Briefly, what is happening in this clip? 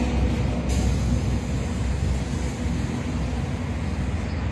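Steady highway traffic noise, with the diesel engine of a large coach bus running close by.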